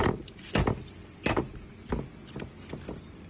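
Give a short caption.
Hard strikes cracking the shells of fire-roasted cashew nuts.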